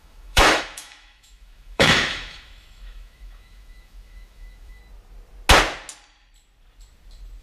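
Three .45 ACP pistol shots from a 1911, spaced unevenly, mixed with the metallic clang of steel target plates being hit, the middle one ringing out longest.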